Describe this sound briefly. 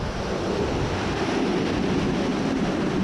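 Wind buffeting the microphone over the rush of a boat's wake at speed on open sea, a steady heavy roar.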